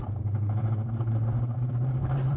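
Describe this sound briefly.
Wiegand alpine coaster sled running down its steel tube track: wheels rolling on the rails, with many clicks and rattles.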